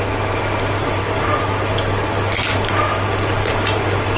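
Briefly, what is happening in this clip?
Wet squishing of rice and dal being kneaded and scooped by hand on a plate, with close-up chewing and scattered soft mouth clicks and smacks. A steady low hum runs underneath.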